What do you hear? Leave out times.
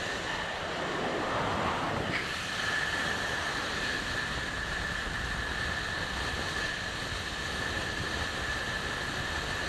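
Wind rushing over the microphone, with tyre and engine noise from a motorcycle cruising at speed.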